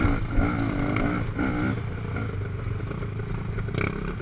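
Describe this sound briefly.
Dirt bike engine revving up and down as the bike climbs a rocky single track, its pitch rising and falling with the throttle, with scattered sharp knocks along the way.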